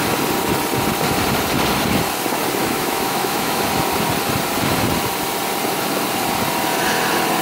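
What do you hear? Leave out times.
Can-Am Ryker three-wheeled motorcycle cruising.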